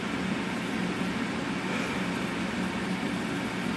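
Steady machine hum with a constant low tone and an even hiss above it, unchanging throughout.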